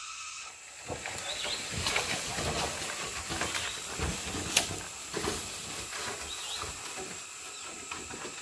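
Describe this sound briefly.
Steady chorus of forest insects ringing in several high pitches, its loudness jumping suddenly up and down a few times.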